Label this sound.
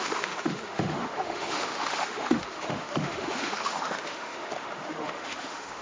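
rapids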